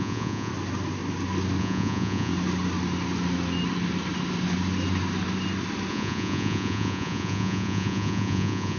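Kubota rice combine harvester's diesel engine and threshing machinery running steadily under load while it cuts rice. It is a continuous mechanical hum, and its lowest note swells and eases several times.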